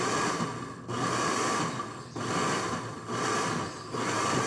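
Electric countertop blender churning thick cassava cake batter with jackfruit flavouring, pulsed on and off about once a second, five bursts in all, the motor dropping back briefly between them.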